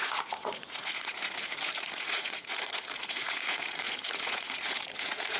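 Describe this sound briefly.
Clear plastic bag crinkling as hands work a folding multitool pliers out of it. After a few faint clicks.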